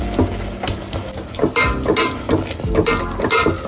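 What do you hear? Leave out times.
Steel spoon mashing soft-cooked pumpkin in a steel pot, scraping and clinking against the pot's sides.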